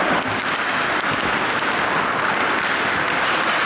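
Ice hockey play: skates scraping across the ice and a few light stick-on-puck taps over a steady rink hiss.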